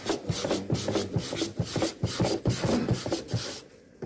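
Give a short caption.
Rapid rubbing and scraping against a floured wooden dough board, close to the microphone.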